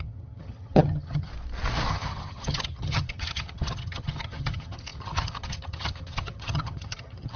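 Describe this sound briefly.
Plastic snack bags and a foil pouch crinkling and rustling as hands handle and pack them, with many small irregular clicks and taps.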